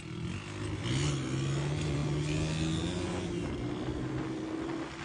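Motorcycle engine running close by: it picks up and rises in pitch in the first second, holds a steady note for a few seconds, then drops away near the end.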